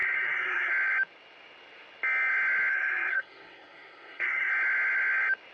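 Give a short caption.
Emergency Alert System SAME header played through a Kaito weather radio's speaker.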